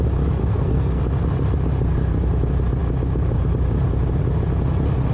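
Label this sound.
dragster engine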